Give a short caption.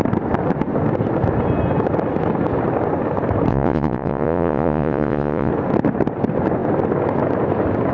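Fireworks display going off without pause: a dense, continuous rumble of bursts and crackling with no clear gaps.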